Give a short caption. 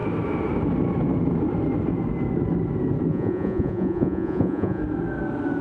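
Tokyu 8500 series commuter train slowing down, heard from inside the car: the traction motors whine steadily downward in pitch under braking while the running noise fades as the train comes to a stop.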